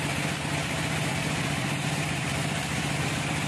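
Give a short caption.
Band sawmill running with a steady mechanical drone and hiss.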